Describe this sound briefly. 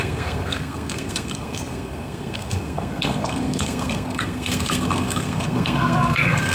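A person chewing and biting into crunchy papaya salad with chili, a scatter of short crisp crunches and mouth clicks.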